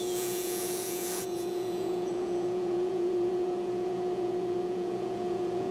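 ShopBot CNC router spindle running at a steady speed, a constant high whine over a rushing hiss, with a brief burst of sharper hiss about half a second in.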